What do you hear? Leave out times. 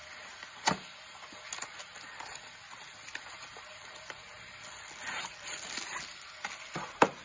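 Box and packaging handled while a tripod kit is unpacked.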